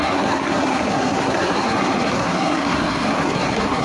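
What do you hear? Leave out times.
Single-cylinder diesel engine of a two-wheel walking tractor running steadily, belt-driving a rice huller as grain is milled.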